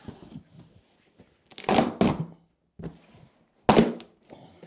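Cardboard shipping box being opened, packing tape ripped off the cardboard, with two loud rips about two seconds in and about four seconds in and cardboard rustling between them.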